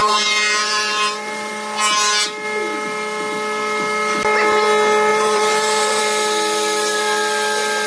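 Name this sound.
trim router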